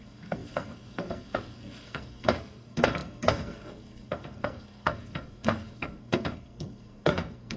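Spatula stirring onions and peppers in a stainless steel sauté pan: short scraping knocks against the pan, roughly two a second, over a faint sizzle.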